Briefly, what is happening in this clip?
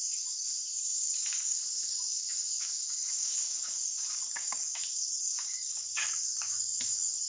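Steady high-pitched drone of an insect chorus.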